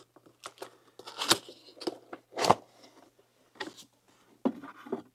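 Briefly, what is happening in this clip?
Cardboard product box being opened by hand: the lid sliding up off the base and the inner flap folded back, with irregular scrapes and rustles.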